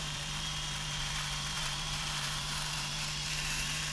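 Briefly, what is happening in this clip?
Philips Series 5000 rotary electric shaver running with a steady motor hum and a fine hiss as its heads are moved over stubble on the cheek and jaw.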